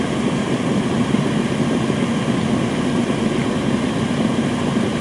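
Electric kettle at a full boil, a steady rushing rumble of water just before it switches off.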